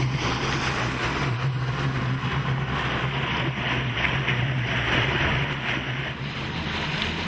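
Yamaha outboard motor running steadily at speed, driving a bass boat, with wind and water rushing past.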